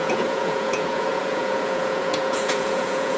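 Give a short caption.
An electric power tool motor running steadily at an even pitch.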